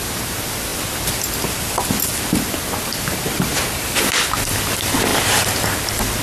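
Cat playing with a furry catnip toy on carpet: faint, scattered soft taps, rustles and clicks of paws and bites on the toy, with one sharper tap about four seconds in.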